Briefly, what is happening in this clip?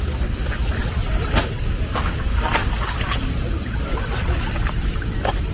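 Seaside ambience.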